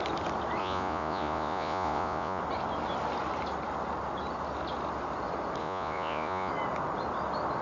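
Outdoor ambience: small birds chirping now and then over a steady rushing background noise.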